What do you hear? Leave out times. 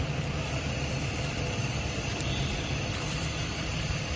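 Diesel engine of a 16-ton rough-terrain crane running steadily at low revs, a continuous low rumble.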